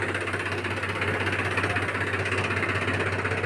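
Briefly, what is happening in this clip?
Mahindra 265 DI tractor's three-cylinder diesel engine idling steadily.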